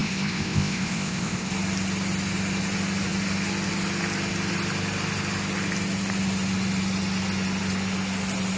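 Steady low hum of an idling engine over the even hiss of falling rain.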